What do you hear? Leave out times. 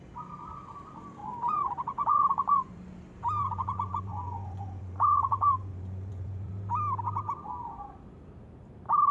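Zebra dove (perkutut) cooing.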